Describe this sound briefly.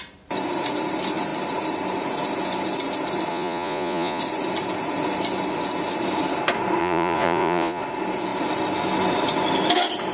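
A single hammer tap on a punch against the steel blade.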